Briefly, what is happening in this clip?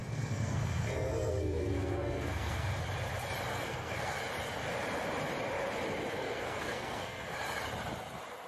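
Metro-North push-pull commuter train sounding its horn in two blasts as it runs through the station.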